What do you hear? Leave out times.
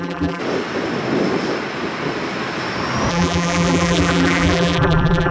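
Aer Lingus airliner's jet engines spooling up for takeoff.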